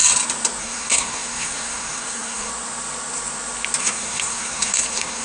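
A screwdriver driving a screw through a PCI card's metal bracket into the steel computer case, giving scattered small metallic clicks and scrapes in two clusters, early and again about three and a half seconds in. Under them runs a faint steady high whine.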